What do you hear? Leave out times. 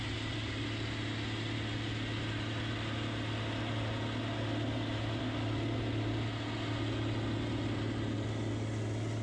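Steady mechanical hum at constant speed, with one strong low tone and fainter higher tones over it, unchanging in pitch and loudness.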